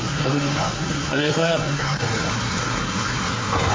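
A steady low machine hum runs under a man's short spoken greeting, and a single sharp thump sounds near the end.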